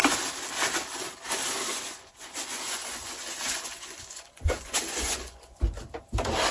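Plastic bag crinkling and rustling as it is handled, then, from about four and a half seconds in, footsteps thudding on the floor of a converted bus.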